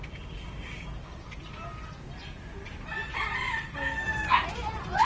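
A rooster crowing, starting about three seconds in.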